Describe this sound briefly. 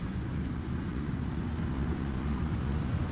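A motor vehicle engine running with a steady low hum.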